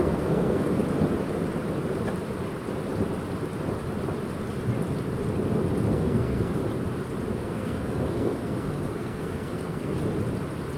Via della Stella Cinese, Alcamo TP, Italia - Storm